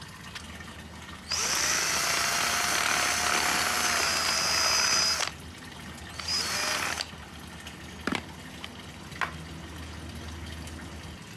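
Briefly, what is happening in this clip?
DCK cordless drill boring a hole through the centre of a plastic scrub brush.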